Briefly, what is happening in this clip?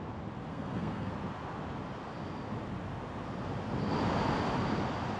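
Car driving on city streets: steady road and tyre noise with a low engine hum.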